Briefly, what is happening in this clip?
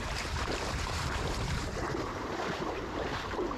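Rushing water with wind buffeting the microphone, a steady noisy wash broken by irregular small splashy crackles.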